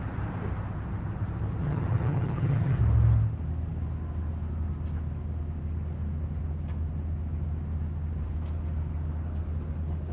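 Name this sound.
engine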